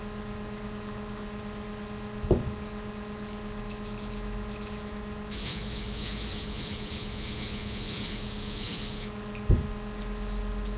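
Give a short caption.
Steady electrical hum with a buzzy, many-toned pitch.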